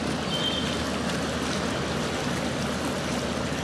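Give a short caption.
Motorboat engine running steadily as the boat cruises: a steady low hum with water rushing along the hull, and a few faint high chirps.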